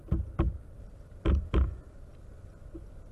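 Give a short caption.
Irregular sharp knocks of beaks pecking on a wooden platform feeder strewn with sunflower seeds, sometimes in quick runs of three or four, from a pileated woodpecker and an American crow feeding.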